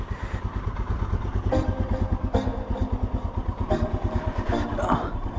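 Motorcycle engine running with an even low throb as the bike pulls away and rides off.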